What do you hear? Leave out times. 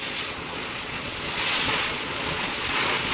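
Oxy-fuel cutting torch hissing steadily.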